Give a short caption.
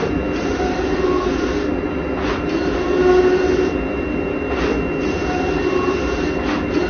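HP large-format inkjet plotter printing.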